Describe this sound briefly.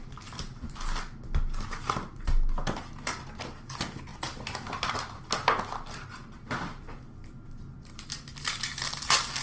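Packs of Upper Deck hockey cards being torn open by hand.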